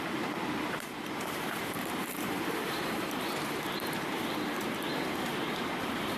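A young long-tailed macaque handling a dry twig: one sharp crack about a second in, then a few soft ticks, over a faint steady outdoor hiss.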